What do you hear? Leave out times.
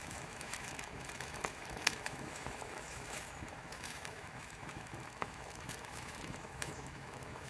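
Beef steak pieces cooking in their own juice in a molcajete over a wood fire, heard as a faint sizzle with scattered small pops and crackles.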